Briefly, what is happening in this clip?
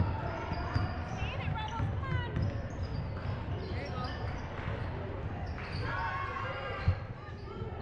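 Basketball game in a gymnasium: a ball bouncing on the hardwood court amid the steady chatter of players and spectators, echoing in the large hall.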